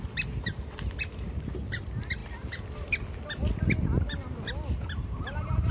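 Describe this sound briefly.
Outdoor evening ambience.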